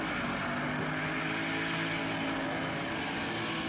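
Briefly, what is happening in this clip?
Mercedes-Benz estate car's engine revving hard during a burnout, its pitch rising and falling, over the noise of the rear tyres spinning on the asphalt.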